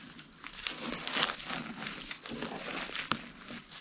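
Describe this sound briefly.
A knife scraping and digging in dry, gravelly soil around a mushroom button.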